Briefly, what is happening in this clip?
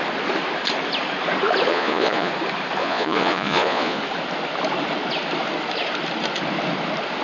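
Shallow creek water flowing and babbling steadily, with a few faint clicks and knocks scattered through it.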